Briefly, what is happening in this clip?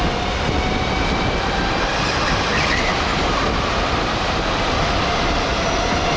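Electric go-kart's motor whining, its pitch rising and falling with speed, over steady wind and road noise, with a few brief high squeaks.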